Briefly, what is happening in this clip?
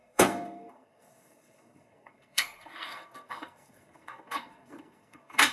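Pressed-steel toy trailer parts clicking and clinking as they are handled and fitted together.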